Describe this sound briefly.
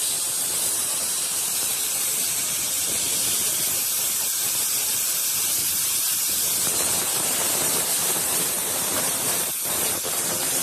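Handheld 300W pulsed fiber laser cleaner firing on rusty metal: a steady, even hiss without a break.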